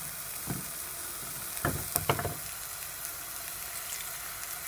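Oil sizzling steadily under potato-and-minced-meat patties frying in a shallow pan. There are a few soft knocks about two seconds in.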